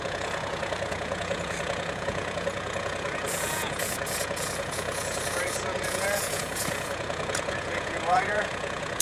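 Aerosol can of starting fluid (ether) sprayed in several short hissing bursts from about three and a half to seven seconds in, over a steady engine-like hum.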